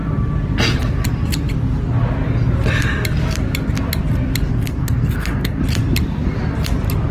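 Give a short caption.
Scissors snipping through hair close to the ear: a few scattered sharp snips.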